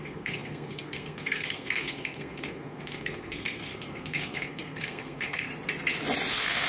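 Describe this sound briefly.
Spices crackling in a little hot oil in an aluminium kadai.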